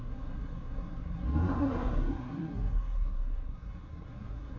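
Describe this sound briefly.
Exhaust note at the tailpipes of 2021 Dodge Durangos, a 5.7-litre HEMI V8 and a 3.6-litre Pentastar V6, idling and being revved.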